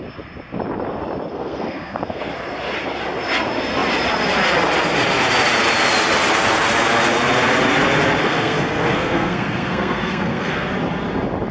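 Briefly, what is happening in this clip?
Cessna Citation CJ4's twin turbofan engines as the jet climbs out after takeoff and passes overhead.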